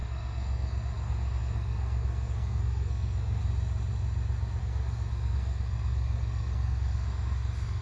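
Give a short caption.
Diesel locomotives of a Canadian Pacific freight train, led by an EMD SD70ACU, rumbling steadily as the train backs up slowly.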